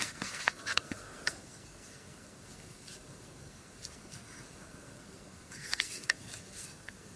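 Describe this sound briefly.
Handling noise.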